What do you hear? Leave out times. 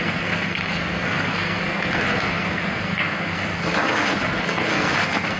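High-reach demolition excavators breaking up a concrete-framed building: irregular crunching and cracking of concrete and falling rubble, louder at several moments, over a steady engine drone and hiss.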